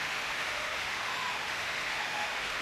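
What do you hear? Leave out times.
Concert audience applauding steadily.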